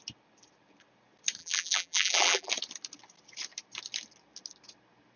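Footy trading cards and their pack wrappers handled by hand: a burst of crinkling and rustling about a second in, loudest near the middle, then scattered light clicks and rustles as cards are shuffled.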